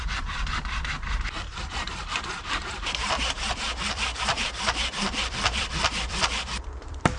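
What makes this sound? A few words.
hand saw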